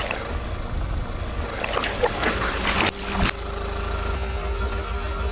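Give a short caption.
Water balloons bursting under a car tyre.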